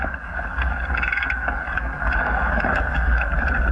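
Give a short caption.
Mountain bike ride heard through an action camera: a steady low wind rumble on the microphone, tyres running over gravel and dirt trail, and frequent small clicks and rattles from the bike over bumps.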